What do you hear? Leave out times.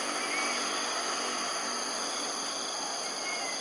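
Steady high-pitched insect chorus.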